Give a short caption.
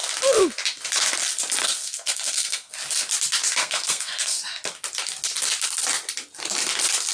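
Plastic crisp bag crinkling and crackling as it is twisted and pulled at, resisting being torn open.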